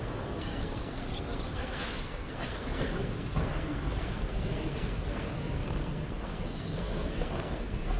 Ascolto il tuo cuore, città, I listen to your heart, city, Chapter CXXXII - Second far soundwalk and soundtraintrip with break in the time of COVID19: Soundwalk
"Second far soundwalk and soundtraintrip with break in the time of COVID19": Soundwalk
Chapter CXXXV of Ascolto il tuo cuore, città. I listen to your heart, city
Thursday, October 8th 2020, five months and twenty-seven days after the first soundwalk (March 10th) during the night of closure by the law of all the public places due to the epidemic of COVID19.
This path is part of a train round trip to Cuneo: I have recorded only the walk from my home to Porta Nuova rail station and the train line to Lingotto Station. This on both outward and return
Round trip where the two audio files are joined in a single file separated by a silence of 7 seconds.
first path: beginning at 6:55 a.m. end at 7:25 a.m., duration 29’35”
second path: beginning at 5:32 p.m. end al 5:57 p.m., duration 24’30”
Total duration of recording 00:54:13
As binaural recording is suggested headphones listening.
Both paths are associated with synchronized GPS track recorded in the (kmz, kml, gpx) files downloadable here: